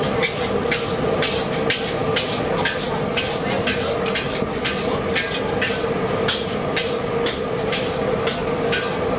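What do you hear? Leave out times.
Metal wok spatula repeatedly clanking and scraping against a large steel wok as noodles and eggs are stir-fried, over a steady hum. The clanks come quick and close together.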